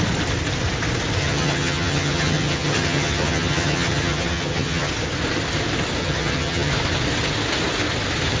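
A steady, even hiss like falling rain, with no distinct events in it.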